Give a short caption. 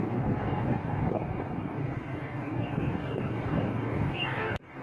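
Motorcycle ride through city traffic: steady engine and road noise.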